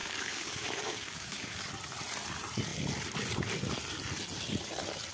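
A stream of water splashing steadily onto a plastic crate full of freshly caught fish, washing them. A few dull knocks come through about two and a half, three and a half and four and a half seconds in.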